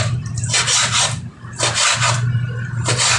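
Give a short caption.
Ceramic knife slicing raw chicken on a plastic cutting board.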